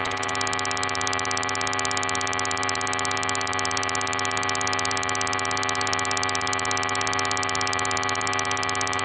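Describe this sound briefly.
A dense, unbroken drone of many steady tones held at once, with a hiss above them, slowly swelling in loudness. It has the alarm-like quality of a siren but holds its pitch without rising or falling.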